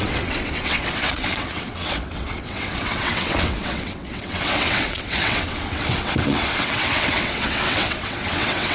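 White packing paper rustling and crinkling as paper-wrapped succulents are handled inside a cardboard box, with irregular scrapes and a sharper knock about three seconds in.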